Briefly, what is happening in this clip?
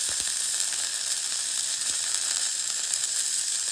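A few irregular knocks and clatters of handling the steel.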